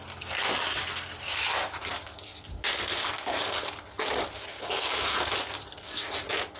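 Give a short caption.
Smooth white pebbles clicking and grinding against one another as they are placed and pushed into position by hand around a plant's stems in its pot.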